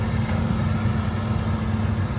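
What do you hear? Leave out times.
Hitachi ZAXIS 210LC long-reach excavator's diesel engine running steadily as it works.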